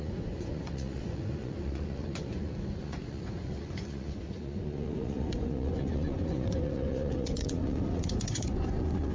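Jet airliner engine rumble heard inside the passenger cabin as the plane pulls away from the gate. The rumble grows louder from about halfway through, with a faint whine rising in pitch near the end and a few sharp clicks.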